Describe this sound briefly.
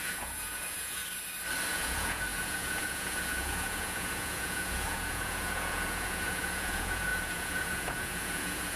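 Large sawmill band saw running and sawing timber: a steady whine from the blade over a dense rushing noise.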